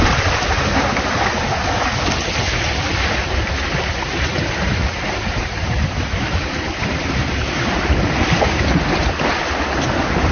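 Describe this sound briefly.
Water rushing and slapping along the hulls of a Windrider 17 trimaran sailing fast through choppy water, with wind buffeting the microphone. A few louder surges of hiss come and go.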